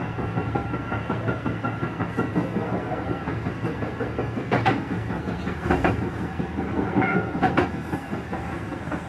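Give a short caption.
Kintetsu Urban Liner limited express running, heard from inside the driver's cab.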